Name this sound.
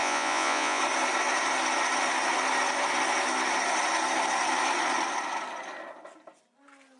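electric motor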